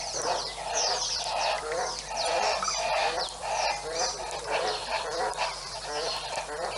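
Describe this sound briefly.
A chorus of wild birds calling: first a short run of repeated, falling call notes.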